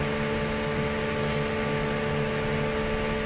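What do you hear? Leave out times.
Steady electrical hum made of several constant tones over a faint hiss.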